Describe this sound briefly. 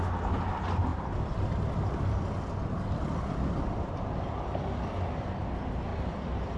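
Steady low engine drone under an even wash of wind noise.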